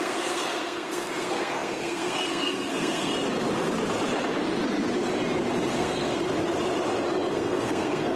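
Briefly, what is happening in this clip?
Double-stack intermodal well cars rolling past close by: a steady, loud rolling noise of steel wheels on the rails, with a thin high wheel squeal that comes and goes.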